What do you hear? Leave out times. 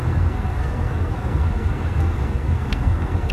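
Road noise inside a moving car: a steady low rumble of engine and tyres.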